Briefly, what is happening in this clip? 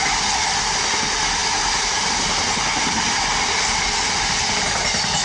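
A Class 66 diesel freight locomotive and its long train of open box wagons approaching and passing on the main line.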